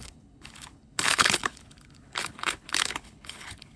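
Clear plastic bag crinkling and paper rustling as the hands handle it, in irregular bursts, the loudest a little over a second in.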